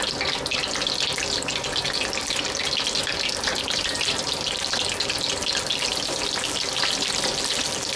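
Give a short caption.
Egg rolls deep-frying in a pan of hot oil: steady sizzling with a dense crackle throughout, the rolls golden brown and nearly done.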